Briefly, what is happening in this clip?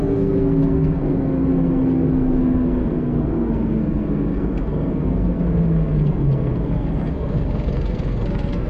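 A Scania L94UB single-deck bus's rear-mounted diesel engine and drivetrain, heard from inside the passenger cabin while under way. Over a steady low rumble, the engine note slides slowly down in pitch through the first part.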